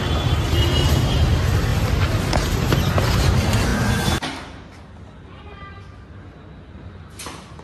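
A car door unlatching with a sharp click, then a few lighter knocks as someone gets in, over a steady hum of road traffic. The traffic cuts off suddenly a little after four seconds, leaving a quiet room with a faint voice.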